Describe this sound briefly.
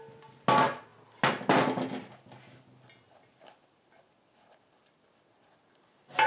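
Steel pulley sheave and red steel pulley head of a wrecker boom being handled and fitted together.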